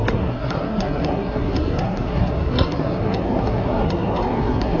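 Wind and road noise rushing over a handlebar-mounted camera on a moving bicycle, with scattered light clicks and rattles from the bike.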